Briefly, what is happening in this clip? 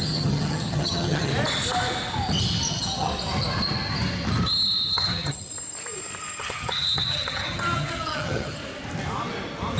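Live basketball game in a large gymnasium: a basketball bouncing on the hardwood court among players' voices calling out, all echoing through the hall.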